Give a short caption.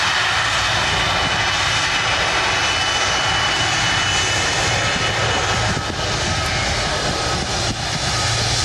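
Jet engines of a twin-engined airliner running steadily at taxi power as it turns on the runway: a continuous rushing noise with a faint high whine.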